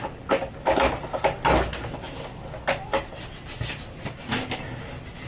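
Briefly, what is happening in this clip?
Scattered clicks and knocks of handling as a power adapter is plugged into a wall socket and its round-pin DC plug is pushed into the back of a security camera.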